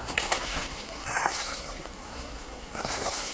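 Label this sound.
fish splashing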